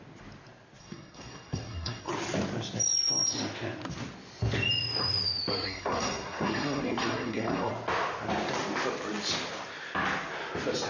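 Hurried footsteps climbing stairs with heavy breathing, the steps irregular and knocking, growing louder about one and a half seconds in.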